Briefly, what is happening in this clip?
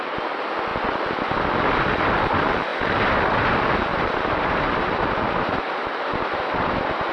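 Wind rushing over the onboard action camera's microphone on a flying RC plane, with the faint steady whine of its Sunnysky 2212 brushless electric motor and 7x5 propeller underneath.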